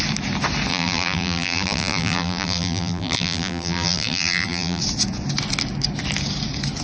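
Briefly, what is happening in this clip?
Dyed, reformed gym chalk being crushed and crumbled between the fingers: irregular dry crunches and snaps, with soft crumbling between them.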